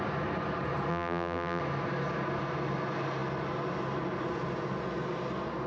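C-130 transport plane's four turboprop engines droning overhead, a steady, even hum.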